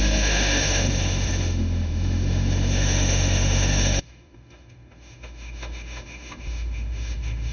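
Volvo's exhaust with a loose tailpipe tip, engine running and the tip rattling harshly for about four seconds before the sound cuts off suddenly; the tip is not held tight on the pipe. After that, quieter light metallic clicks over a low hum as the loose tip is handled.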